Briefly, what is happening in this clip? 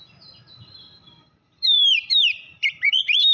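Oriental magpie-robin singing.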